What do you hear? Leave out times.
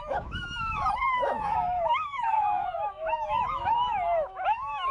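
Eight-week-old American Tundra Shepherd puppies howling together in a chorus of many overlapping, wavering howls, set off by a siren played on a cell phone.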